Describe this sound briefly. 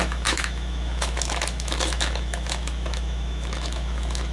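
Irregular crinkling and rustling of a small toy blind-bag pack, its paper instructions and small plastic pieces being handled, with scattered light clicks.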